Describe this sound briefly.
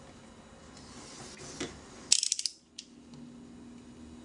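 Hand tools working a wooden panel: scattered clicks and knocks, and scraping of tools on wood.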